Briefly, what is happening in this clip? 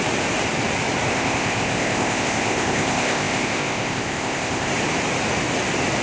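Mountain waterfall cascading over boulders: a steady, loud rush of white water.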